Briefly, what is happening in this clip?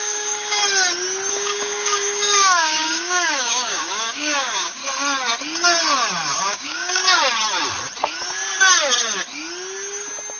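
Handheld rotary tool (Dremel-type) running at high speed with a steady whine while cutting and grinding the corners off plastic vacuum-motor mounts. Its pitch dips each time the bit bites into the plastic and comes back up as it is eased off.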